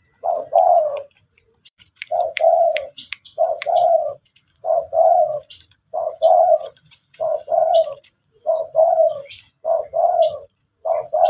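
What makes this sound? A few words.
dove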